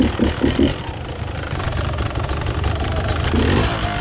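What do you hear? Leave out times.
Off-road motorcycle engine running under throttle while riding rough, wet ground, with frequent knocks and rattles from the bike over the terrain.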